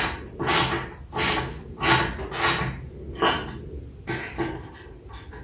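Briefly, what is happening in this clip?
Ratchet wrench tightening bolts on a wooden platform frame.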